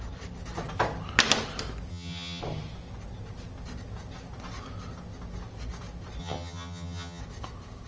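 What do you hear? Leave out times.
Paper Mate Mirado graphite pencil writing block capitals on paper: a run of short, light scratchy strokes.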